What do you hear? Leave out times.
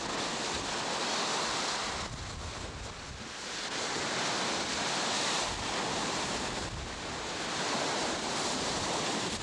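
Sea surf breaking and washing ashore, with wind buffeting the microphone.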